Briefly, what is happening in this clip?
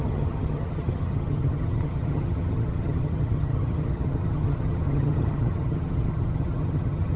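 Steady road and engine noise inside a moving car, tyres running on wet pavement.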